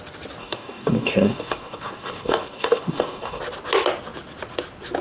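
A fingertip rubbing fingerprint powder across a sheet of paper laid over a metal engine cover: soft, scattered paper-rubbing and scratching noises with a few light clicks, one sharper click near the end. The rubbing traces the cover's sealing edge to mark out a gasket.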